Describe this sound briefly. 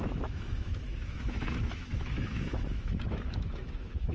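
Wind buffeting the camera microphone as a Trek Remedy 9.8 full-suspension mountain bike rides fast down a dirt singletrack, with tyres crunching on loose gravel and frequent short knocks and rattles from the bike over the rough ground.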